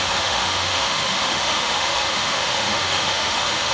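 Solberga drill press running at 96 rpm on its two-speed motor's second speed: a steady hum and whir from the motor and gearbox, with no change in pitch.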